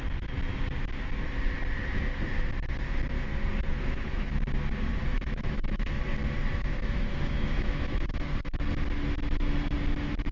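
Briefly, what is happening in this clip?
Inside a JR East E231 series commuter train running between stations.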